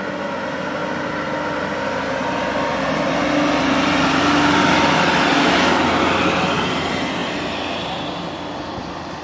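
Tourist road train, a wheeled tractor unit dressed up as a steam locomotive and pulling carriages, driving past. Its engine runs steadily and the rolling noise grows louder as it approaches, is loudest about four and a half to five and a half seconds in, then fades as it moves away.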